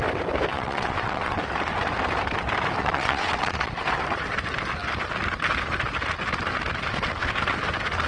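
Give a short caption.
Passenger speedboat under way: a steady rush of engine, water and wind noise on the microphone.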